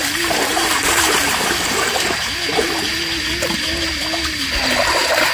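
Water buffalo dragging a wooden plough through a flooded rice paddy: water and mud splashing and trickling around its legs and the plough. Over it, a low wavering tone pulses about three times half a second in two runs, the second stopping about four and a half seconds in.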